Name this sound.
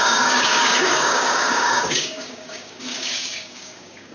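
water tap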